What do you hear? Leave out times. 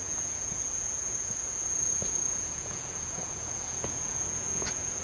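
Insects in the forest keep up one steady, high-pitched trill.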